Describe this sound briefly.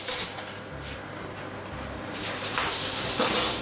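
Liquid sprayed onto a concrete wall from a sprayer in two hissing bursts.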